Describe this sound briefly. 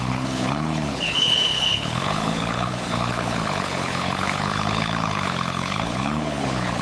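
Modified off-road 4x4 competition truck's engine revving up and down over and over as it claws up a steep muddy bank.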